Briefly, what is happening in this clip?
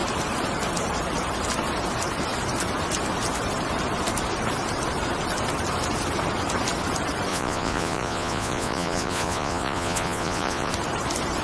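Steady rain falling: an even hiss with scattered sharp ticks of individual drops.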